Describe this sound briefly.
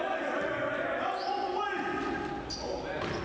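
Game sound of a basketball being dribbled and bounced on a gym floor, with players' voices calling out, echoing in a large hall.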